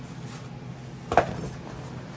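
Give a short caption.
Plastic storage tote and cardboard boxes being shifted and handled.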